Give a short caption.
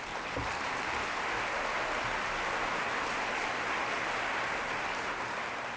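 Large theatre audience applauding steadily.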